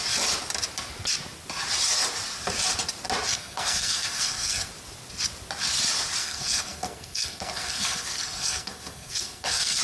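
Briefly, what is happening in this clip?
Body filler and hardener being mixed on a metal mixing board: a spreader scraping and smearing the filler across the sheet in many short, uneven strokes.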